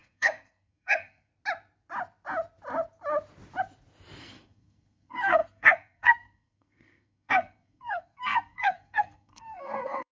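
A person imitating a puppy with their voice: a string of short, high yips about two a second, a breathy sound, then more yips after a short pause, ending in a longer wavering whimper.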